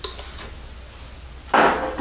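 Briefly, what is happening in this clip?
A faint click.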